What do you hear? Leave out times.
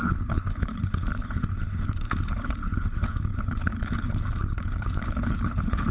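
Wind buffeting the microphone of a mountain bike camera speeding down a dirt trail, a heavy steady rumble with the tyres and bike rattling over the ground and many small knocks and clicks.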